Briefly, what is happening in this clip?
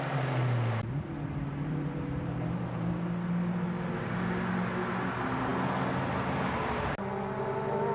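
Race cars' engines running hard on a circuit, their notes climbing and dropping with throttle and gear changes.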